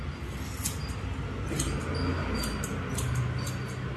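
Hair-cutting scissors snipping through hair in an irregular run of about eight short, crisp snips, over a low steady hum.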